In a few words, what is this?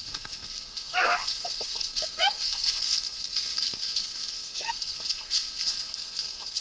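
puppy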